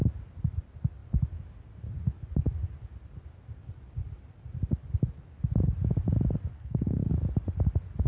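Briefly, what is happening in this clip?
Irregular low thumps and rumbling on the microphone, the kind made by wind buffeting or handling a phone held near a waterfall.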